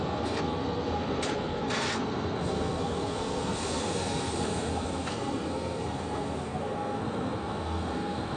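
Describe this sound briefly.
VL80 electric locomotive running with a freight train, heard inside the cab: a steady rumble and hum from the traction equipment and the wheels on the rails.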